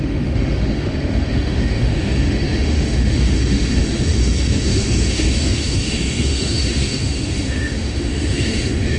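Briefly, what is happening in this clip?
CSX freight train's boxcars and tank cars rolling past: a steady low rumble of steel wheels on rail, with a thin, high wheel squeal that comes and goes.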